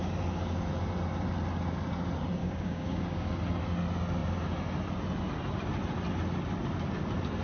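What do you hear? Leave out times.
Kubota DC-105X combine harvester running steadily while cutting and threshing rice: a deep, even engine hum with a thin steady whine from the machinery over it.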